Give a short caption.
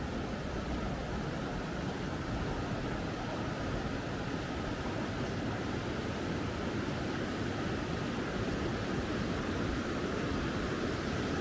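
Steady rush of flowing water, growing gradually louder.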